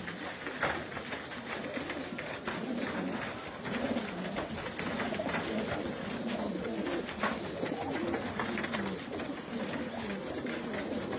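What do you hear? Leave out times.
A flock of domestic pigeons cooing, many low coos overlapping without a break.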